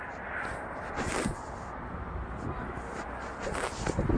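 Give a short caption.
Outdoor traffic ambience.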